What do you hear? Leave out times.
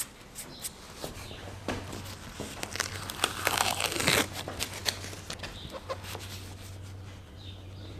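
Yellow masking tape handled and peeled back from a primed body panel in gloved hands: a run of small clicks and crinkles.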